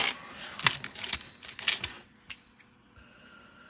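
Pennies clinking and clicking against one another and the table as they are sorted by hand, a run of sharp clicks over the first two and a half seconds.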